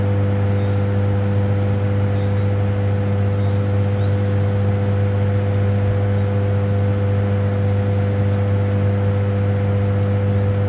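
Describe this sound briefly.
Hydroelectric power station machinery giving a constant low electrical hum, a deep tone with a ladder of higher tones above it, unchanging throughout. Faint short high chirps sound now and then over the hum.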